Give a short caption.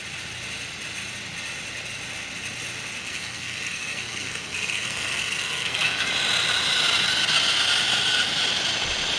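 Battery-powered Trackmaster toy train motors whirring with a gear rattle as the engines run on plastic track.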